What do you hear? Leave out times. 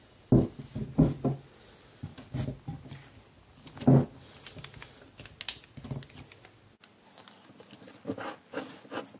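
Wooden spoon stirring and scraping thick play dough in a bowl.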